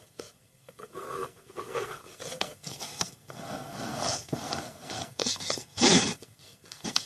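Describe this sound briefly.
Irregular scraping and rubbing of hands and fingers handling the phone close to its microphone as it is moved.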